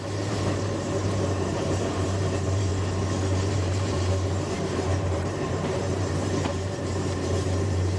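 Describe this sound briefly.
Vintage electric tram in motion, heard from its open upper deck: a loud, steady low hum of motors and wheels running on the rails.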